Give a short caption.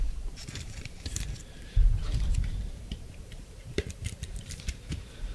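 A trading card being handled and slid into a rigid clear plastic card holder: scattered plastic clicks and rustles, with a few low handling thumps.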